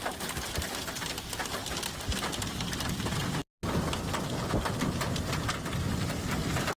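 Large hailstones and heavy rain pelting a wet road: a dense hiss full of sharp ticks from individual stones striking. It cuts out for a moment a little past halfway, then carries on.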